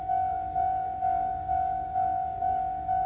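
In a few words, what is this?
level crossing bell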